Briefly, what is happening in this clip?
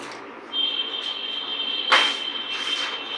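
Plastic packing bag rustling and crinkling, with scattered knocks and thuds of cardboard and packing, as a flat-screen TV is pulled out of its box and unwrapped.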